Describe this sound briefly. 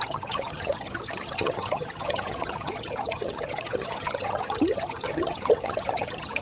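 A brook babbling steadily: a continuous trickle of running water full of small, quick bubbling notes.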